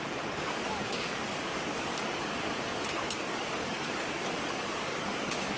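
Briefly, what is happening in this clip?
Tomato and vegetable masala bubbling and sizzling steadily in an iron pan over a wood fire: a dense, even hiss with scattered sharp crackles from the burning sticks.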